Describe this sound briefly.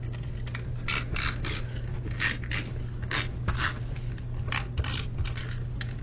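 Paper pages being pulled off and pressed onto the binding discs of a disc-bound planner, with paper handling: an irregular string of sharp clicks and snaps.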